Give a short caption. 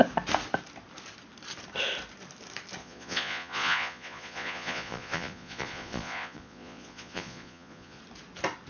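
Kittens scrambling in and around a fabric pop-up play tent.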